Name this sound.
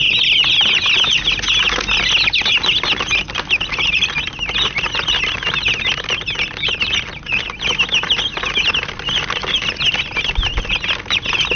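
chick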